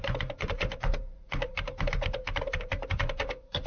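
Typing on a computer keyboard: quick runs of keystroke clicks, with a short pause about a second in and another near the end.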